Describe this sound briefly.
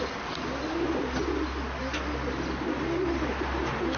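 Domestic pigeons cooing continuously inside a wooden kennel, one low coo after another.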